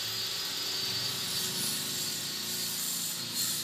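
Electric angle grinder running at speed with a steady high whine, its sandpaper disc (glued onto an old CD) rubbing rust off a steel hand-saw blade.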